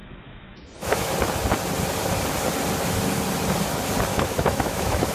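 Wind buffeting the microphone over the rush of a boat's wake and the boat's engine running. About a second in, the sound jumps louder and fuller.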